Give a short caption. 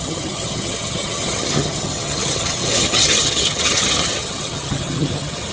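Oxy-fuel cutting torch hissing as it burns through a steel beam.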